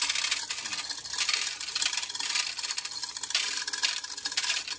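Steel chain of a chain hoist rattling and clinking in quick, irregular runs as it is pulled hand over hand to lift an engine out of a car.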